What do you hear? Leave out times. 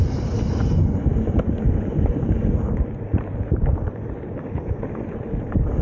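Mountain bike riding fast along a dirt singletrack: wind buffeting the camera microphone and tyres rumbling over the trail, with frequent clicks and rattles from the bike over bumps.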